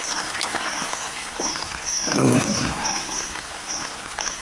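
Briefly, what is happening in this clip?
Steady rain falling on the water.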